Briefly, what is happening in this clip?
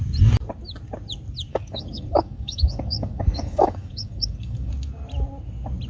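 Chicks a few days old peeping constantly, with broody hens clucking among them.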